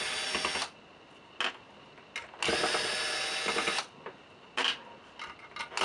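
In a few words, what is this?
electric screwdriver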